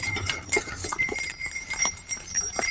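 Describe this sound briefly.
Hooves of a team of two small horses clip-clopping as they pull a wagon over packed snow, with the harness and wagon fittings jingling and clinking.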